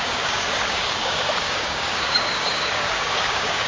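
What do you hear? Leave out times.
Small lake waves lapping softly at the shore, a steady patter of little splashes. Faint short bird chirps come through a few times.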